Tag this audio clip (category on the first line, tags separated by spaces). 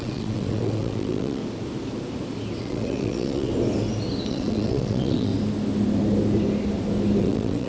Soundscapes > Nature
weather-data phenological-recording